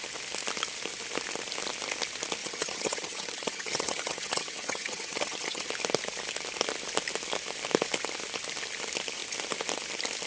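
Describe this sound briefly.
Rain falling steadily, a dense patter of many separate drops.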